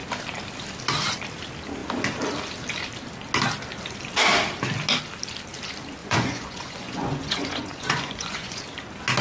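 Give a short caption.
Two metal forks stirring and tossing cooked instant noodles in a stainless steel tray.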